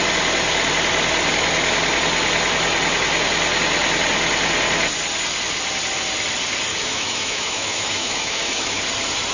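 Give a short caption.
Band sawmill running and sawing a teak log: a steady motor hum under a bright hiss from the blade.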